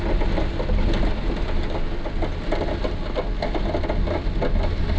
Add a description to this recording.
We experienced a stormy night during our (katrinem and I) stay on the now uninhabited island of Ursholmen. The strong wind hurls the raindrops against the window of the cabin.